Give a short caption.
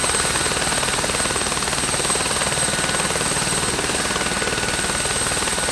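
Light helicopter running on the ground with its main rotor turning: a steady turbine whine over the rotor's low rhythmic chop.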